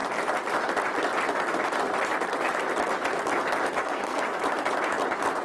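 A small crowd applauding: dense, steady hand clapping that holds at the same level.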